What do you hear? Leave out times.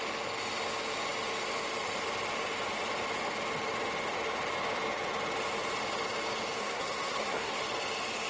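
Large lathe running with a bicycle disc brake caliper clamped on its spinning rotor: a steady mechanical drone with several steady whining tones over a grinding hiss. The brake rubs the disc hard enough to throw sparks, its pads worn down fast.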